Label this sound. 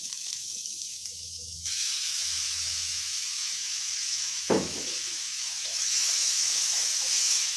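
frying food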